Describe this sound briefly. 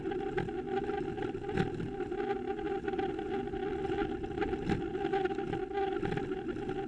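Steady wind and road noise on a bicycle-mounted camera's microphone while cycling in city traffic, with a steady hum under it and a few light knocks.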